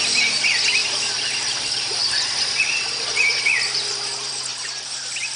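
Nature ambience: a steady insect hiss with short, high bird chirps every second or so, slowly fading.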